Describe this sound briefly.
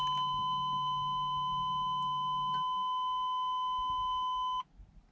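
1994 Chevrolet Suburban's seatbelt warning chime sounding as the ignition is switched on with the engine off.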